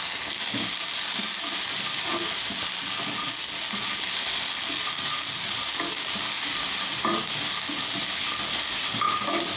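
Onions and green peas frying in hot oil with a steady sizzle, while a steel spoon stirs them and scrapes against the pan now and then. The sound cuts out for an instant near the end.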